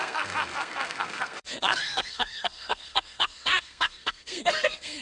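Hearty human laughter that cuts off abruptly about one and a half seconds in, followed by loud, rhythmic 'ha-ha-ha' laughter at about five pulses a second.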